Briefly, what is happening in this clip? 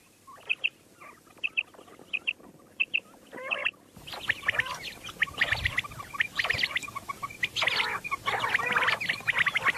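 Common quail calling over and over: many short, sharp calls in quick runs, closely packed and overlapping.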